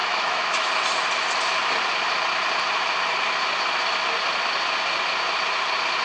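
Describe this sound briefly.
Steady street and engine noise, an even hiss with faint steady tones that hardly changes in level.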